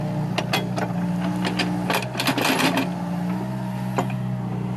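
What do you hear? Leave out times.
Excavator engine running steadily.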